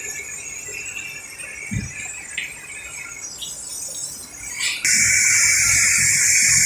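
A few soft knocks as the thin film oven's door is shut. About four and a half seconds in, the oven's stirrer motor switches on and runs with a steady hissing whine.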